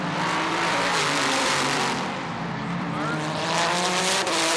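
Prototype race cars passing at speed, engines climbing in pitch as they accelerate, with a sudden drop at an upshift about four and a half seconds in.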